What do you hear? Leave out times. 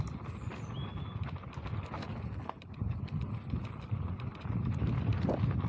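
Mountain bike riding down a rough dirt trail: tyres rumbling over dirt and leaves, the bike rattling and knocking over bumps in quick irregular clicks, over a low wind rumble on the microphone.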